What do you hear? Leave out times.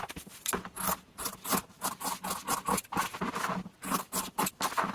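Fabric scissors cutting cotton fabric around a pinned paper pattern: a long, irregular run of short snips and blade clicks, faint.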